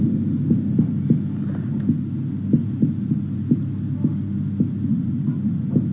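A steady low electrical hum, with soft, irregular knocks about once or twice a second as a marker is written on a whiteboard.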